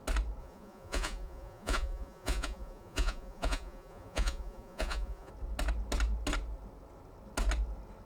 Sound effects > Objects / House appliances
COMTelph-Blue Snowball Microphone, CU Landline Pushbutton, Buttons Pushed Nicholas Judy TDC
Buttons being pressed from a landline pushbutton telephone. Singles and multiples.
multiple, foley, Blue-Snowball, buttons, button, phone, landline-pushbutton-telephone, pushbutton, telephone, Blue-brand, landline, press, single